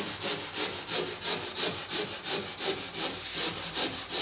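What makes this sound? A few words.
handsaw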